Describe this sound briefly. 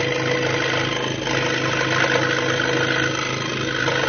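Ryobi 405 mm scroll saw running at full speed, its reciprocating blade cutting a curve through plywood.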